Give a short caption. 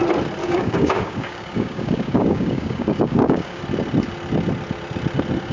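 Hitachi EX75US-5 compact excavator's diesel engine running, its note swelling and easing again and again as the hydraulics work the boom, arm and bucket and swing the upper structure.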